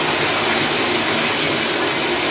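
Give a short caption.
Sensor-operated flushometer toilet running on and on, water rushing steadily into the bowl: the flush valve is not shutting off.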